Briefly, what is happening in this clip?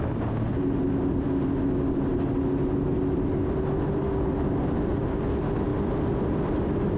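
Supercharged 1630 cc engine of a 2016 Sea-Doo RXP 300 jet ski running at speed.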